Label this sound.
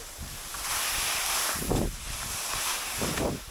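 skis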